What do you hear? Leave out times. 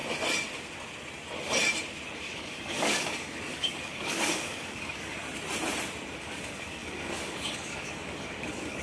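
Diesel-electric locomotive running along the track.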